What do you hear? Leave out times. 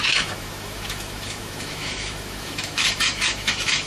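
Quick scratchy strokes of a small hand tool working through the front hairline of a lace-front wig. They come in short runs.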